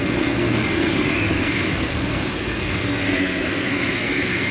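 A steady, even rushing noise with no clear beat or pitch: workshop background machinery noise.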